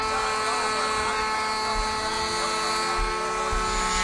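A propeller-driven RC model airplane running at takeoff power as it rolls down the runway and lifts off, a steady high buzz with one tone rising in pitch about halfway through. A few low thumps come in the second half.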